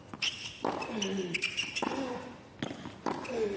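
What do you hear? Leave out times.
Tennis rally.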